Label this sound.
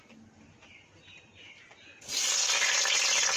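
frying food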